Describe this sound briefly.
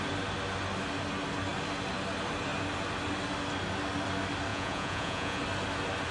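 Freight train of enclosed autorack cars rolling past close by: steady noise of steel wheels running on the rails, with a faint low hum and no breaks.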